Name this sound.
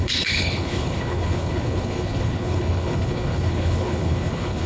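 room hum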